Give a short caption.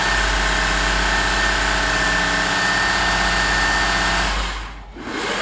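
Singer 401A sewing machine running at speed on its foot pedal: a steady motor hum with a high whine.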